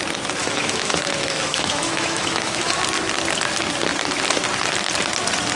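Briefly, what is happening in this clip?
Steady rain falling, a constant hiss broken by many sharp, irregular drip hits as heavy drops strike nearby surfaces.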